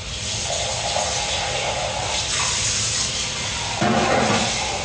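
Steam hissing steadily from the Gaggia Magenta Plus coffee machine's steam wand, with a brief low thump about three and a half seconds in.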